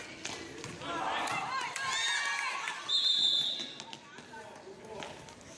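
Youth basketball game in a gym: spectators shout about a second in, then a referee's whistle sounds once, a steady high blast of about a second, just after three seconds in. Ball bounces and knocks are scattered throughout.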